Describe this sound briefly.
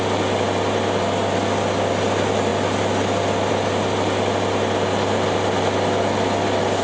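Portable band sawmill's engine running steadily with a constant low hum, while the cutterhead travels back and has its height reset between cuts, not cutting.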